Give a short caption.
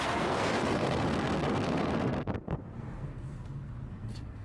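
Car engines revving and accelerating.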